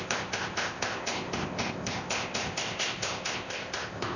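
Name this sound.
power hammer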